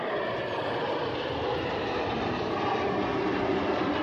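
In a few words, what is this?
jet aircraft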